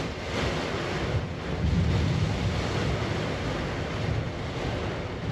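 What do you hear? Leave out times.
Torrential downpour in gusty wind: a dense, continuous rush of heavy rain.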